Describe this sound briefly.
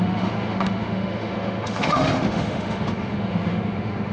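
Flatbed tow truck's engine running steadily while an SUV is pulled up its tilted bed.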